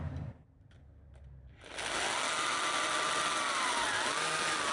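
Ryobi 18V brushless pruning saw starting up about two seconds in and cutting into a log, after a short quiet spell with a few clicks. The motor and chain give a steady whine over the hiss of the chain in the wood. The pitch of the whine dips once near the end.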